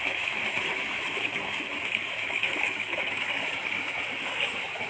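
A netted crowd of pangasius catfish thrashing at the water's surface, a steady dense splashing and spattering.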